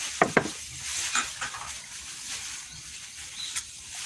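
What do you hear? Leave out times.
Close eating sounds: a cat chewing and licking food from a ceramic plate, with small wet clicks and taps against the plate.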